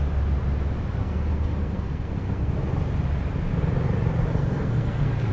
中山東路一段223巷129弄, Zhongli Dist. - the train passes by
Small Railway crossings, motorcycle sound, the train passes by, Binaural recordings, Zoom H6 XY